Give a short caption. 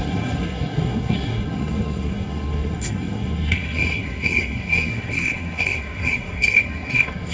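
Steady low traffic rumble.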